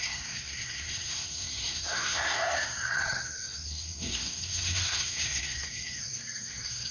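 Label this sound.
rooster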